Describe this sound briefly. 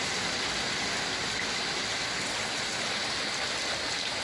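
Heavy rain falling steadily on broad tropical leaves and a garden pond, a dense even hiss of drops.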